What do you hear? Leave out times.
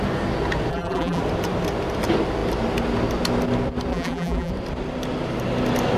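Steady background noise.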